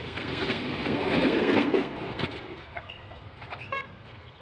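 Locomotive running light along the track, its noise swelling to a peak about two seconds in and then falling away, with a brief horn toot about four seconds in.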